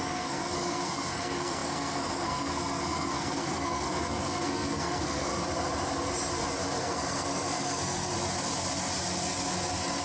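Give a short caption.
Diesel locomotives approaching on the track, their steady engine drone with several held tones growing louder until they pass close below.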